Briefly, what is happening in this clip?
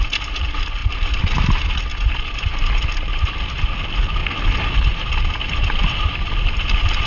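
A mountain bike descending a dirt singletrack: steady wind buffeting on the camera's microphone and rumble from the tyres and frame over the dirt. A few sharp knocks and rattles from the bike come over bumps.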